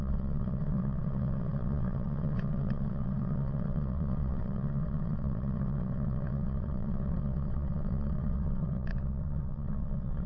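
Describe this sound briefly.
Off-road vehicle engine running steadily while riding along a sandy trail, with a few faint sharp ticks.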